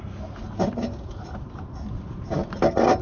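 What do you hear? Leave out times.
Clinks, knocks and scraping of metal as a stainless steel log-style turbo manifold is worked into place against the engine's cylinder head.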